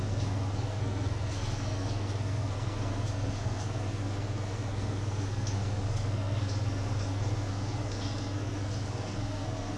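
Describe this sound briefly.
Dishes and cookware clinking as a plate and frying pans are handled at a stove.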